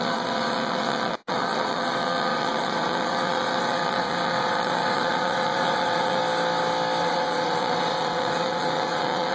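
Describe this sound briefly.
Powder-coating equipment running: a steady motor hum with air hiss.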